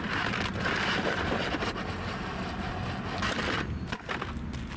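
Virhuck Stunt X 4WD stunt car, a small battery-powered RC toy, driving at a concrete ramp, its wheels rolling and scrabbling on rough asphalt and concrete. A few sharp knocks come past the middle as it tips at the foot of the ramp, its battery thought too weak for the climb.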